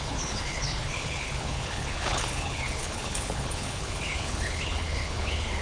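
Meadow ambience with songbirds calling in short chirps and quick rising and falling notes, over a steady low rumble. A brief tap sounds about two seconds in.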